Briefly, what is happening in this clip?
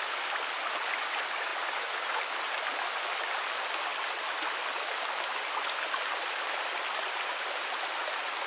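Steady rushing of a mountain stream flowing over rocks: an even water noise that holds level throughout, with a few small clicks scattered through it.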